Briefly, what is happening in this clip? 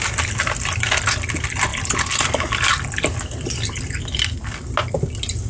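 Green grape ade poured from a spouted pouch over ice in plastic cups: a splashing pour in several stretches, with the ice cracking and clinking.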